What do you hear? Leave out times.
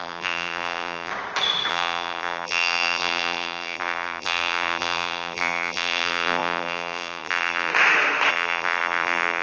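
Table tennis rally.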